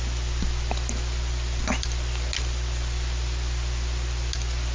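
Computer mouse button clicking, four sharp clicks spaced out over the second half, with a few fainter ticks before them, over a steady low hum.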